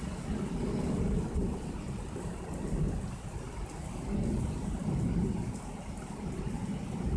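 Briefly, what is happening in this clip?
Thunder rumbling in several long rolling swells over the steady hiss of heavy rain.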